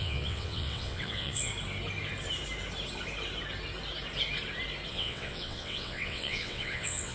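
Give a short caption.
Birds chirping: many short, overlapping calls, with a faint low hum underneath.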